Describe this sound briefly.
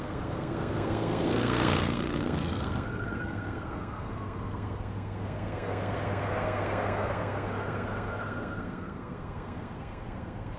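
City street traffic with a steady low hum and an emergency-vehicle siren wailing in the distance, its pitch slowly rising and falling.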